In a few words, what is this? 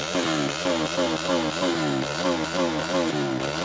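motorcycle engine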